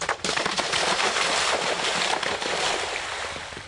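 A horse jumping down a bank into a water jump: a couple of sharp knocks near the start, then about three seconds of splashing spray that fades near the end.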